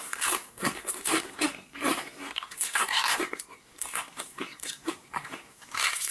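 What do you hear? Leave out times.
Close-miked eating sounds: irregular crisp crunching and chewing of crispy snack sticks dipped in chocolate-hazelnut cream.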